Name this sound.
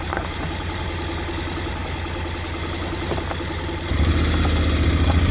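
motorcycle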